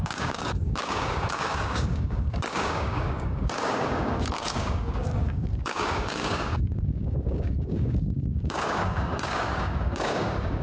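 M16/M4-type assault rifles firing blank rounds through yellow blank-firing adaptors, in irregular single shots and quick strings of several, each shot with a short echo off the concrete walls.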